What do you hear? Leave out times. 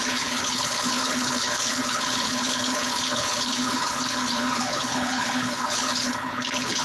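Water from a garden hose spraying onto a concrete pen floor and splashing over pigs: a steady running hiss.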